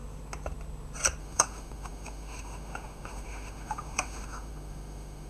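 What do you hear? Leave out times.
Small cardboard box being opened by hand: a few sharp clicks and snaps of the card and its tuck flap.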